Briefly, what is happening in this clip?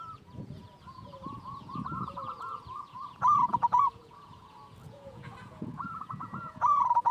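Zebra dove (perkutut) singing: repeated phrases of quick, rolling staccato coos, a few of them much louder than the rest.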